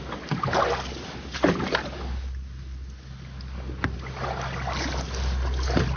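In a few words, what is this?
canoe paddling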